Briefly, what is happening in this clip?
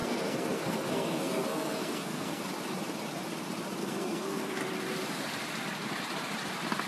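Steady running noise of a ride-on miniature railway train travelling along its track, heard from aboard the carriages.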